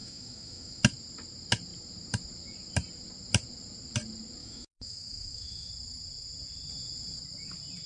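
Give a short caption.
Steady high-pitched insect chorus.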